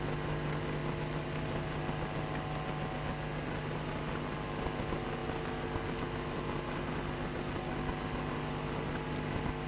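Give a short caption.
Steady electrical hum and hiss from the chamber's open microphone and broadcast feed: a low hum with a thin high tone above it, unchanging throughout.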